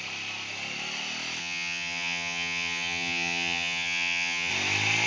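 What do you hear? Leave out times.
Bajaj Pulsar motorcycle's single-cylinder four-stroke engine running as the bike pulls away slowly, revs and loudness climbing.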